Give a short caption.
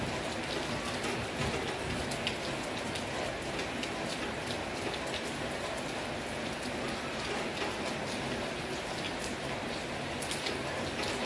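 Heavy rain falling steadily, with many close drops ticking sharply on a hard surface.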